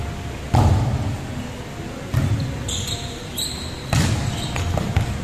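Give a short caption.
Volleyball rally in a sports hall: four sharp smacks of hands and arms hitting the ball, each echoing briefly in the hall, with short sneaker squeaks on the wooden court between them.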